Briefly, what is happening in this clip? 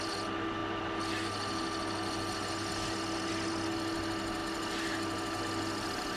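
Metal lathe running with its chuck spinning while a cutting tool turns down a wooden workpiece: a steady machine hum with a high whine.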